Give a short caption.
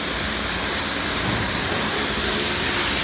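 Steady running of packing-line conveyors and machinery: a constant low hum under an even hiss.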